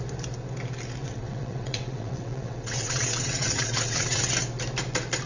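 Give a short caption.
Wire whisk beating milk and egg in a stainless steel bowl.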